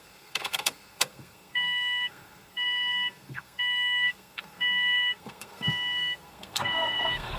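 A few clicks, then the car's warning chime beeping six times, about once a second, with the ignition switched on. Near the end the starter cranks and the 2004 Subaru Impreza WRX's turbocharged flat-four catches and settles into a low idle.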